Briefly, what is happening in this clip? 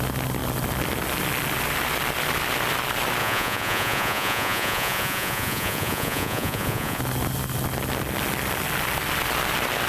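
Tarot 680 Pro hexacopter's electric motors and propellers running in flight: a steady low hum, with a rushing hiss of air over the microphone that swells and eases several times.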